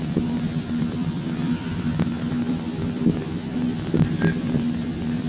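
A few sharp thuds of a football being kicked on the pitch, the loudest about four seconds in, over a steady low hum.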